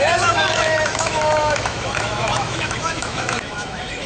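Men's voices shouting on a cricket field as a wicket falls: one long drawn-out call starts about half a second in, followed by scattered shorter shouts.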